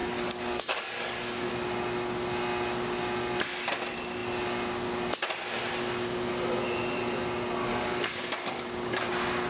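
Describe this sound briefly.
BEL 252 case sealer running: a steady motor and drive hum with a hiss over it. Irregular sharp knocks and clacks come from the machine's mechanism, and the running sound breaks off briefly several times.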